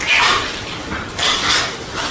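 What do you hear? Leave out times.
A small dog eating treats off a hardwood floor: faint, scattered clicks and short soft sounds of its feet and mouth.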